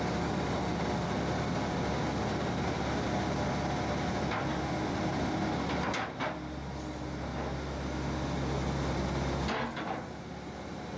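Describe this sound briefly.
Caterpillar M315 wheeled excavator's diesel engine running steadily as the hydraulics shift the boom and bucket.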